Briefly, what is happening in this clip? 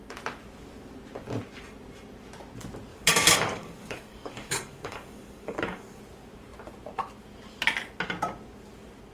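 Cast-iron skillet being handled on the stove and wiped out with a cloth: scattered knocks, clinks and rubbing.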